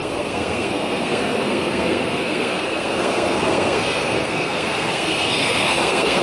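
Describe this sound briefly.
Ocean surf: waves washing in and breaking.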